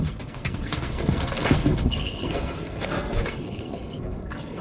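Wind on the microphone and water lapping against a small boat's hull, with light knocks of rod handling and a brief high squeak about two seconds in.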